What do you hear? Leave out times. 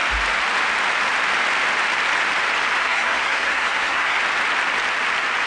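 Large lecture-hall audience applauding, a dense, steady clapping.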